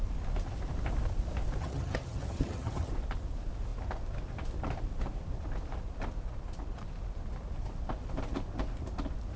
Yurt tent X sea wind at dusk
At the highest point on Gapa-do a round tent (Yurt?) has been erected...highly wind exposed without cover of trees...and looks over towards Jeju to the north and south toward Mara-do (Korea's southern most territory)...the tent design showed it's resilience in the relentless sea wind...
Jeju-do, South Korea, 14 December